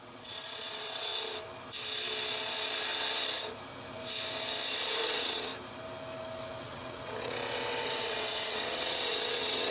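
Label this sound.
wood lathe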